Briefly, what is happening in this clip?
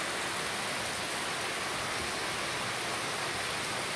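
Heavy rain falling steadily on paving and roofs, a dense even hiss.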